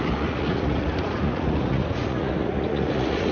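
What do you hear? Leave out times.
Heavy diesel engine of a Striker airport crash fire truck running as the truck drives down off a lowboy trailer deck, with wind on the microphone.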